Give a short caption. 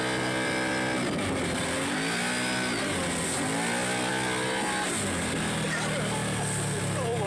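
Can-Am Maverick 1000R side-by-side's V-twin engine running under way, heard from on board.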